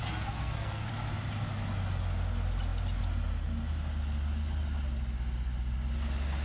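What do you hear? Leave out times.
Shantui crawler bulldozer's diesel engine running steadily.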